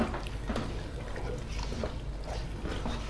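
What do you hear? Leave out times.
Spatula stirring chicken masala in a nonstick wok: a run of irregular soft scrapes and scuffs against the pan.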